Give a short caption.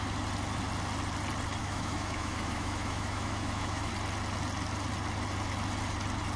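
Diesel engine of a shunting locomotive idling, a steady low hum that does not change.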